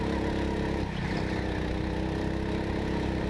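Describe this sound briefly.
Go-kart engine running close to the camera, its pitch rising and falling as the throttle opens on the straights and eases off for the corners, with several brief drops.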